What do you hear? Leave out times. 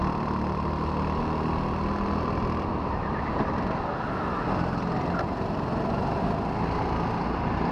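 Sodi RT8 rental kart's small four-stroke engine running hard at racing speed, heard onboard, its note wavering slightly through the corners with another kart's engine close ahead.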